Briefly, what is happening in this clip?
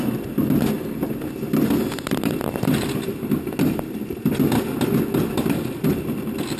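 New Year's fireworks going off all around: a dense, unbroken run of overlapping bangs and crackles, most of them deep booms.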